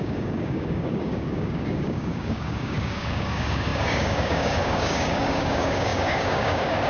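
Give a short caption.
Amtrak passenger train with a diesel locomotive crossing a steel railway bridge, starting as a low rumble.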